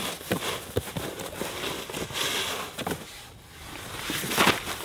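Packaging being handled and rummaged through: irregular crinkling and rustling with sharp clicks and knocks, dipping briefly about three and a half seconds in.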